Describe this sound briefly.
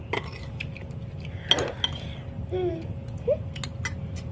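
Metal spoons clinking and scraping against ceramic plates and bowls during a meal: scattered, irregular light clicks over a faint steady hum.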